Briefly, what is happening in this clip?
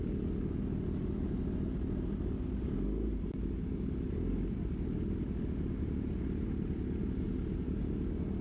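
Kawasaki Ninja ZX-10R's inline-four engine running steadily.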